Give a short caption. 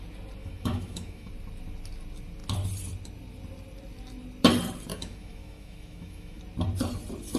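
Steel ladle clinking and scraping against a stainless-steel pot while stirring custard as it cooks on the stove. A handful of separate clinks.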